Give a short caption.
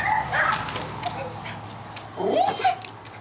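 Miniature schnauzers barking in rapid repeated bursts, alarm barking as watchdogs.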